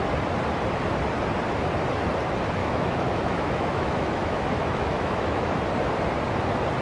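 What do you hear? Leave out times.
Shallow river rushing over rocks in a small rapid: a steady, even rush of white water.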